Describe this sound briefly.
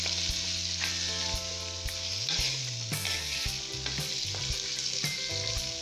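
Boiled jackfruit seeds and carrot cubes sizzling in hot oil while being stirred, with the spatula knocking and scraping against the pan at irregular moments.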